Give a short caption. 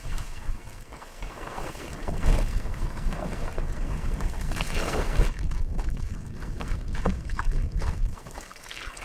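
Canoe being paddled: a wooden paddle dipping and pulling through the water alongside the hull, stroke after stroke.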